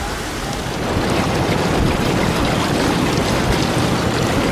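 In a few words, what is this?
boat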